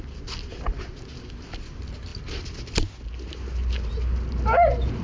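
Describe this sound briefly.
Clicks and knocks of a body-worn action camera being jostled among Doberman puppies.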